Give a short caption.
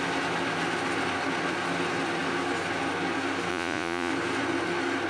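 Milling machine spindle running with a face mill cutting across a brass workpiece: a steady machine hum under a constant cutting noise.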